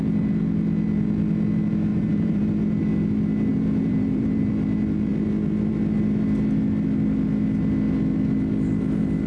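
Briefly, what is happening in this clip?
Cabin noise of a Boeing 767-300 airliner's turbofan engines at climb power shortly after takeoff: a steady low hum with a thin, steady high whine on top.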